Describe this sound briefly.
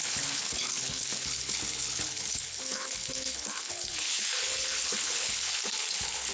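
Egg-battered pollack fillets sizzling and crackling in hot oil on a griddle pan. The sizzle starts suddenly as the first piece goes in and grows louder as more pieces are added.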